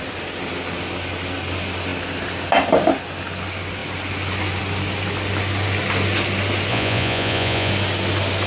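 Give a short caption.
Chicken and dried shiitake mushrooms simmering in broth in a ceramic clay pot, over a steady low hum.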